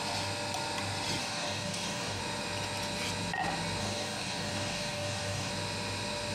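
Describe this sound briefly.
A few short, sharp clinks of a metal spoon against a ceramic cup while latte-art etching is finished.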